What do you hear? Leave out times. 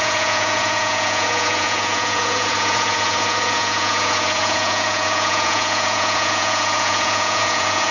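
Chinese mini lathe starting up.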